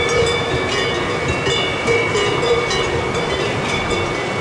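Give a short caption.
Many large cowbells on a herd of Brown Swiss cows clanging continuously as the cows walk.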